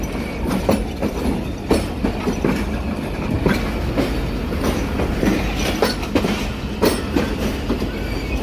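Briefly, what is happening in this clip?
Pakistan Railways passenger coaches rolling past at close range, pulling slowly out of the station. The wheels click irregularly over rail joints above a steady low rumble.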